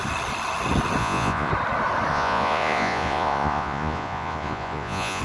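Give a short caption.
Wind rushing over a bike-mounted camera's microphone while riding beside road traffic, mixed with the tyre and engine noise of passing cars.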